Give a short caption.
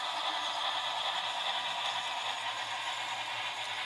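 Model train of a D&RGW L-131 2-8-8-2 steam locomotive and passenger cars running along the track: a steady rolling clatter of wheels on rail with a low hum beneath, growing slightly fainter as the train moves away.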